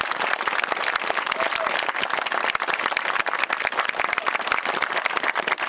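Crowd applauding: steady clapping of many hands.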